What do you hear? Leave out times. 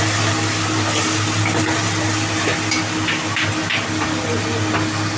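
Ginger-garlic paste and turmeric frying in oil in an aluminium pressure cooker, a steady sizzle.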